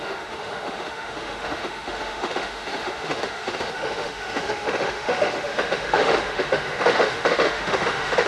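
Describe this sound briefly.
Diesel railcar train passing.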